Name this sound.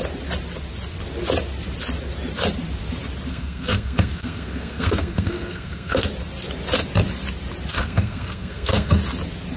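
slime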